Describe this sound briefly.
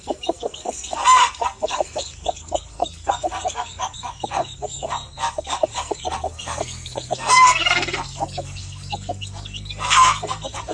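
Chickens clucking in quick, continuous runs of short clucks, with about six louder, longer calls spread across the stretch.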